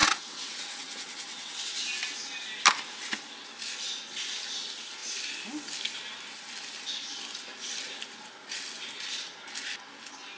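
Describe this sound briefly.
Crumbled seasoned laver flakes shaken out of a bag into a glass bowl.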